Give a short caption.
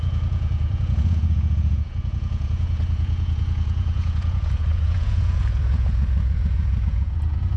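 Side-by-side UTV engine running at low revs, swelling and easing as the machine crawls down a steep rocky drop.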